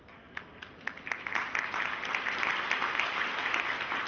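Audience applauding: a few scattered claps about half a second in, swelling to full, steady applause by about two seconds.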